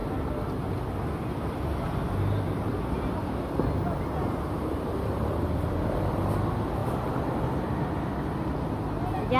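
Busy outdoor street ambience: a steady wash of background voices from passers-by mixed with traffic noise.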